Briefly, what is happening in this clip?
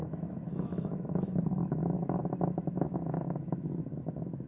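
Distant roar of a Delta IV rocket in ascent: a steady low rumble peppered with irregular crackles.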